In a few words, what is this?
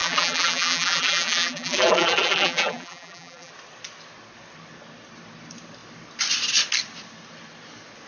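water tap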